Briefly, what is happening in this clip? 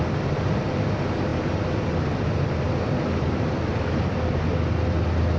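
Steady machinery noise inside a desalination plant hall: an even rushing drone with a constant low hum and a faint steady whine above it.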